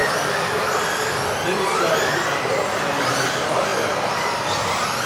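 Several electric RC off-road race buggies lapping a track, their motors whining and gliding up and down in pitch as they accelerate and brake, over a steady rush of running noise.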